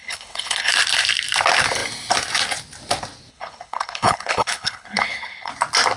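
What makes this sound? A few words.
plastic wrapper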